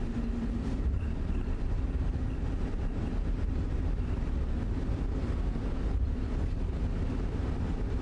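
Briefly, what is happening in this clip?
Cable-hauled airport people-mover car running along its elevated concrete guideway, heard from on board: a steady rumble with brief low hums that come and go.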